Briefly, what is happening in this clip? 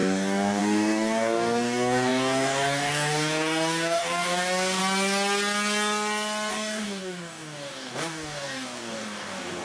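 Dirt bike engine revving on a stand with the rear wheel turning.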